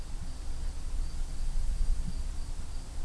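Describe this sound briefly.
Woodland outdoor ambience.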